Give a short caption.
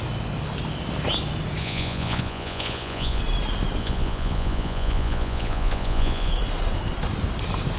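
Steady chorus of crickets trilling high with a fast pulse, over faint clicks and crackles from a wood campfire.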